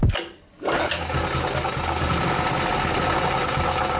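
The restored generator's small four-stroke gasoline engine running steadily for about three and a half seconds. It cuts in about a second in and dies away at the very end.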